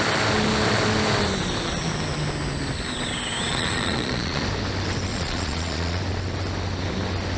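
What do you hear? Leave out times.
Parkzone S.E.5a's electric motor and propeller running, heard from the onboard camera with wind rushing over the microphone.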